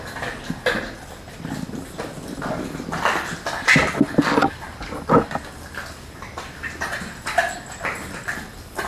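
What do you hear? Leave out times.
Kelpie mix dog chewing raw beef tail, a run of wet bites and sharp cracks of bone.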